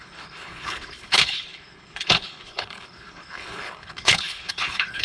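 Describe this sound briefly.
Hand digging in hard clay and rocky ground with a steel digging bar and a manual post hole digger.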